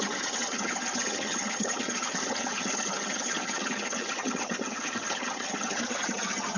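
Water running steadily into a rock fish pond as it is refilled, a constant gushing splash.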